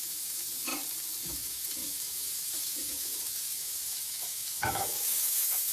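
Broccolini sizzling in melted butter in a non-stick frying pan, a steady high hiss. There are a few knocks of the pan, the loudest about four and a half seconds in, and then the sizzle swells as the pan is tossed.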